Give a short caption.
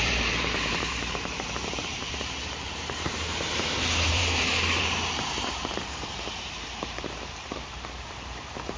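Steady rain falling on leaves and wet pavement, with many separate drops ticking.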